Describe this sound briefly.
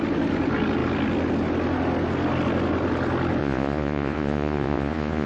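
Propeller aircraft's piston engine running steadily.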